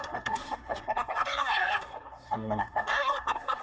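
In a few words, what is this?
chicken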